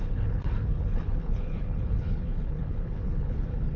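Vehicle engine and road noise heard inside the cab while driving on a snowy road: a steady low rumble with no sharp events.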